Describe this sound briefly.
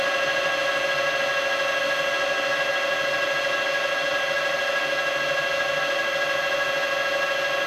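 Metal lathe running steadily with a whine of several fixed tones.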